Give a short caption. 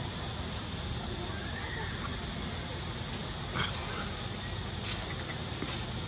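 A steady, high-pitched insect drone runs over a low background rumble, with a few short clicks scattered through.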